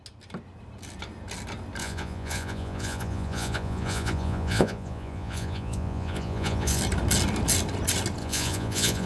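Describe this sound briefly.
Socket ratchet clicking in quick runs as the muffler mounting bolts are turned in on a Briggs & Stratton OHV mower engine, into holes including one just repaired with a Helicoil thread insert.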